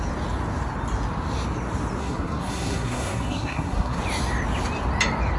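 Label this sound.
birds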